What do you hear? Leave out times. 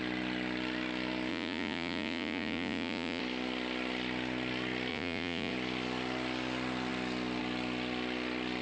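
Swaraj 744 FE tractor's three-cylinder diesel engine running hard at steady high revs under heavy load, pulling through deep sand; the pitch holds level throughout.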